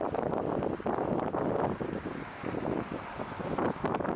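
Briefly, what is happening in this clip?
Wind buffeting the microphone in loud, uneven gusts over the noise of city street traffic.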